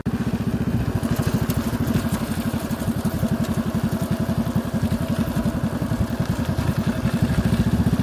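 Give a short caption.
Motorcycle engine running steadily while riding along a dirt track.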